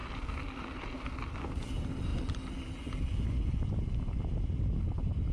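Wind buffeting the camera microphone over the rumble of a full-suspension mountain bike riding a rough downhill trail, with scattered clattering ticks from the bike over the bumps.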